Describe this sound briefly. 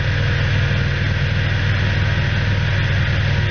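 Tractor engine running steadily while pulling an air-blast orchard sprayer, its fan blowing out spray mist: a constant low engine drone under a steady rush of air.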